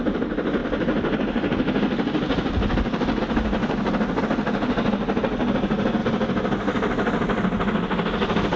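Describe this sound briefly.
BR Britannia class 4-6-2 steam locomotive 70013 Oliver Cromwell working hard as it accelerates a train, its two-cylinder exhaust and running noise growing steadily louder as it approaches.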